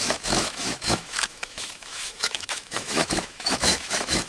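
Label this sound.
pruning saw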